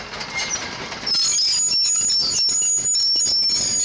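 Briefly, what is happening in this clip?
Komatsu PC128US-2 excavator travelling on its steel tracks: a clanking rattle of the track chains over the running engine.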